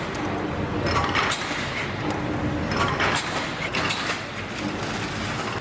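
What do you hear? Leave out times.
A wire mesh welding machine for anti-climb fence panels running its automatic cycle.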